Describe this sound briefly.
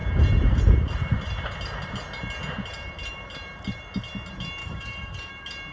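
Railroad grade-crossing bell ringing with rapid, evenly spaced strikes.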